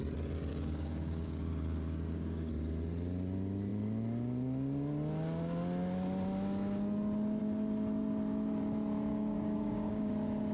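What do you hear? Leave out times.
2009 Suzuki GSX-R600 inline-four engine, heard onboard. It runs at low revs.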